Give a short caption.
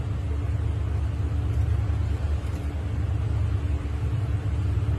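Ambience on the deck of a ship at sea: a loud, fluttering low rumble of wind on the microphone and ship noise, with an even hiss and one steady low hum over it.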